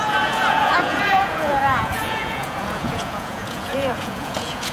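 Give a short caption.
Indistinct speech from a stadium public-address commentator calling a race, heard at a distance over general outdoor stadium background noise.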